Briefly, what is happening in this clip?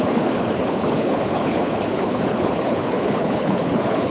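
Steady rushing of a flowing river's current, an even noise that does not change.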